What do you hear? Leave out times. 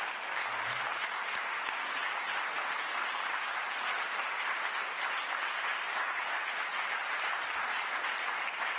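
A roomful of people applauding, steady and sustained.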